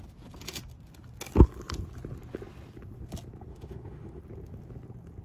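A few clicks and one loud metal clank as the crucible is handled in its lifting shank. Then a faint crackling hiss as molten aluminum is poured into a sand-packed can, vaporizing the foam pattern inside, which burns at the can's mouth.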